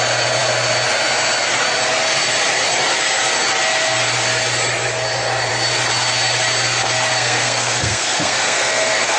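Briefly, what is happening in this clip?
Corded stick vacuum cleaner running steadily, its motor giving a constant whine over the rush of air.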